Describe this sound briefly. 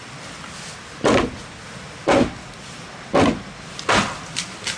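A sledgehammer striking heavy squared wooden beams.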